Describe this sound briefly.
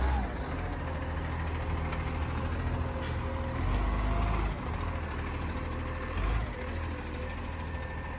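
Recycling garbage truck's engine running.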